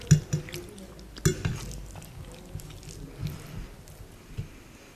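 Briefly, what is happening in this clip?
Close-miked chewing and wet mouth sounds of eating soft lasagna.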